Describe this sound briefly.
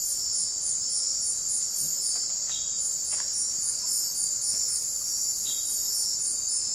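Night insect chorus: a steady, high-pitched trilling of crickets.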